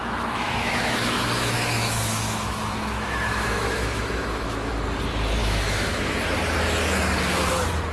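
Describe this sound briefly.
Road traffic on a multi-lane highway: cars passing one after another, each swelling and fading with engine and tyre noise, about five passes.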